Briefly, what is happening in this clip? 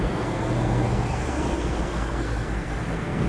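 Steady rumble and hum of a metro station's underground pedestrian tunnel.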